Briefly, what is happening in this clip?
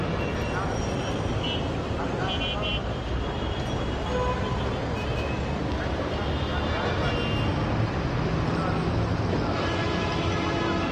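Busy street noise of traffic and voices.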